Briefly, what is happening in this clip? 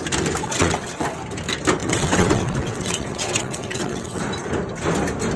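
Twin-shaft shredder's hooked steel cutters tearing into a rusty steel cargo tricycle: a continuous grinding crunch broken by irregular snaps and metal clanks as the frame and sheet-metal bed are pulled into the blades.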